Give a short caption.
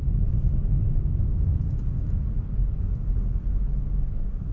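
Steady low rumble heard inside the cabin of a moving Toyota Yaris Cross: road noise together with its 1.5-litre three-cylinder petrol engine.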